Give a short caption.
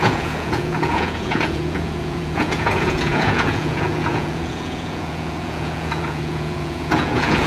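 Cat mini hydraulic excavator's diesel engine running steadily under load while its steel bucket digs into river rocks and gravel.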